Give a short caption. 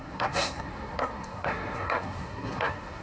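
Kitchen knife chopping a rolled log of hotteok dough into portions.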